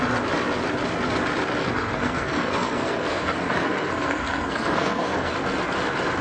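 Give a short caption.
Steady mechanical rattling and hum of a running machine, loud and unbroken.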